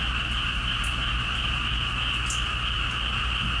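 Steady night chorus of frogs and insects calling, an even high-pitched drone that never breaks, over a faint low hum.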